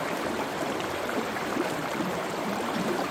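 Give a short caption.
Running water: a steady, even rush like a stream flowing.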